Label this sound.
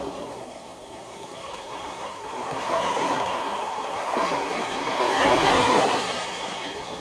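ocean surf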